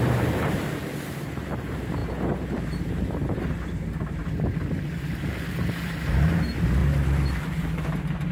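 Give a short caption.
A vehicle engine running while driving slowly over a rough dirt trail, with knocks and rattles from the bumps.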